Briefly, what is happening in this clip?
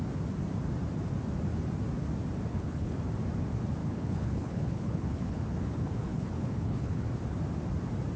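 Steady white noise of the kind played as a sleep aid: a deep, even rush with most of its weight in the low end, thinning out toward the top, unchanging throughout.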